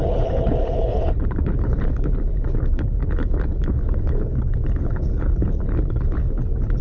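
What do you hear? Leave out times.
Chevrolet Colorado ZR2 pickup driving on a gravel dirt road, heard from inside the cab: a heavy, steady rumble of tyres and suspension with scattered clicks and rattles.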